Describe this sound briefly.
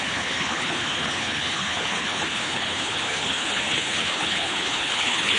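Muddy water pouring over a small concrete weir, a steady rushing sound that holds even throughout.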